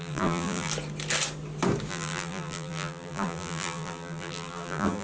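Wooden rolling pin rolling out a puff pastry sheet on butter paper over a rolling board: about six scattered short knocks and crinkles of the paper as the pin is moved and repositioned.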